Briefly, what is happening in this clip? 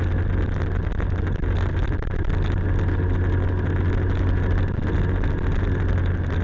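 Snowmobile engine running loud and steady while riding, heard from the rider's seat, its pitch rising and falling slightly a few times with changes in speed.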